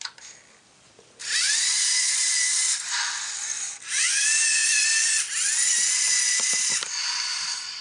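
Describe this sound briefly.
LEGO Mindstorms EV3 servo motors of the GRIPP3R robot whirring as it drives on its tracks, grips a tire stack and turns.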